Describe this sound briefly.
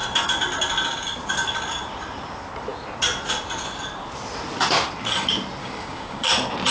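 Small metal hose clips clinking and clicking, with rubber vacuum hose being handled, as a one-way valve and hose are fitted to an engine's intake. The clinks come one by one at uneven intervals, a few ringing briefly.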